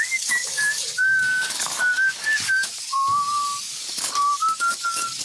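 A person whistling a tune, one clear note at a time stepping up and down, over a busy background of small clicks and clatters.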